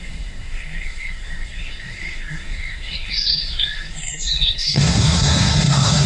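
Birds chirping: many short, quick calls that rise and fall in pitch and grow busier toward the middle. About five seconds in they cut off abruptly and a steady outdoor background noise with a low rumble takes over.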